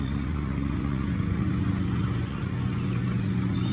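Steady low mechanical hum made of several even low tones, like a motor or engine running without change, with a few faint short high-pitched chirps over it near the start and the end.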